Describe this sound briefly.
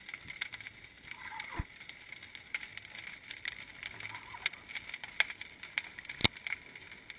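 Muffled underwater noise heard through a GoPro Hero2's sealed waterproof housing as it moves along the seabed.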